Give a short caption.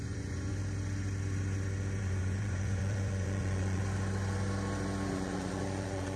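Commercial lawn mower engines running steadily while cutting grass, the engine pitch dipping and rising slowly a few times.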